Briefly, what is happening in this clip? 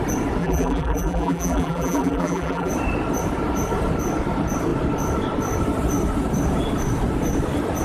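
Indian Railways express train running through a tunnel, heard from an open coach doorway: a loud, steady rumble of wheels on rail, closed in by the tunnel walls.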